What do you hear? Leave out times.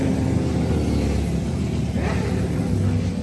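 A group of motorcycles riding past one after another, their engines running steadily.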